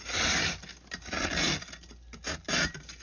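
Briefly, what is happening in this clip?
A metal scraper digging and scraping into thick freezer frost build-up, in repeated irregular strokes that come in runs with brief pauses.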